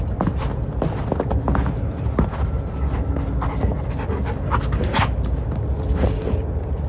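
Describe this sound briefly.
Irregular sharp crunches of snow, with a golden retriever panting between them.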